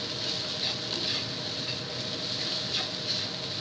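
Fried rice sizzling in a nonstick wok while a wooden spatula stirs and scrapes it in repeated strokes, over a steady low rumble.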